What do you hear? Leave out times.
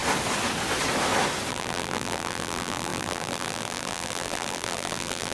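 Steady airy hiss of a Breathecool II supplied-air respirator's turbine blowing fresh air through the hose into a Tyvek hood.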